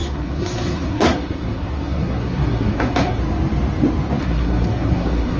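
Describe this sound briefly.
Kitchen clatter over a steady low hum.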